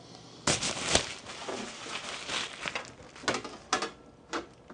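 Packaging crinkling and rustling as it is handled, in irregular bursts with a few sharp crackles, starting about a second in.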